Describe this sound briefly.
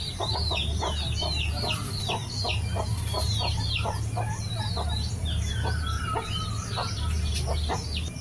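A chick peeping rapidly with a hen clucking.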